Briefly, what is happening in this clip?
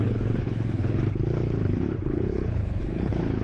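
Off-road dirt bike engines revving in uneven surges as the bikes climb a rocky stream bed.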